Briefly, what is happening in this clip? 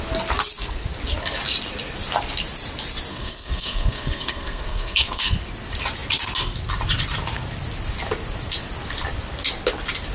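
German Shepherd chewing pistachios, with irregular sharp crunches and cracks as the shells break in its mouth.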